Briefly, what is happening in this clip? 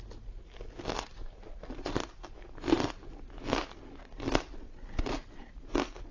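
Matcha-dusted ice being crunched between the teeth.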